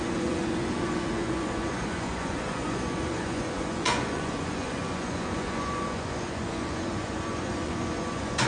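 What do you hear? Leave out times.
TCM horizontal hydraulic baler running with a steady mechanical hum.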